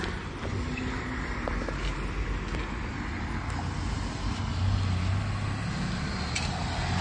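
Street traffic: a motor vehicle passing on the road, its low engine hum growing louder in the second half, over a steady outdoor haze.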